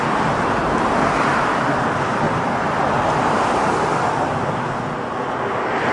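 Steady road traffic noise from cars driving along the suspension bridge's roadway beside the sidewalk, dipping slightly about four and a half seconds in.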